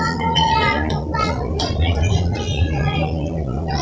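Background chatter of several voices talking and calling at once, none of them close, over a steady low rumble.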